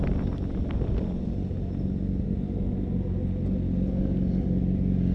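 Motorcycle engine idling steadily as the bike rolls slowly, with wind noise on the microphone dying away in the first second.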